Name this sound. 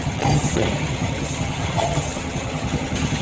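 hammer, concrete mixer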